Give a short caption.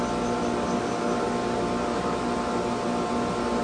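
A steady hum made of several fixed tones, the electrical hum of the room.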